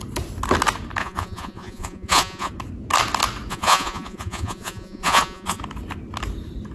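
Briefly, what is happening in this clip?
A plastic Rubik's Cube being turned by hand: irregular clacks as its layers twist, coming in quick clusters with short pauses between.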